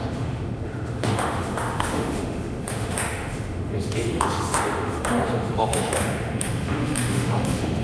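Table tennis ball clicking sharply off the paddles and the table in a rally, a series of short pings, with voices in the hall.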